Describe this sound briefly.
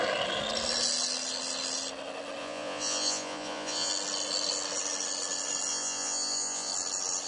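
Handheld electric power tool cutting.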